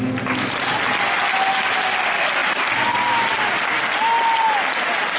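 Crowd in a large hall applauding steadily, with a few drawn-out voice-like calls rising and falling above the clapping.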